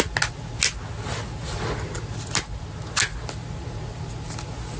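A few short sharp clicks and taps of a small plastic slime tub and its lid being handled, spaced irregularly, over a low steady hum.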